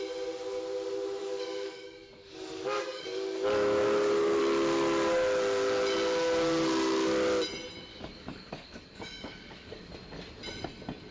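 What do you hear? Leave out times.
Steam locomotive whistle blowing for a grade crossing.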